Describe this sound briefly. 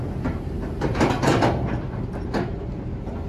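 Kobelco SK200-8 excavator's diesel engine running as the boom and bucket swing, with several short, sharp bursts of hydraulic and metal noise from the working arm.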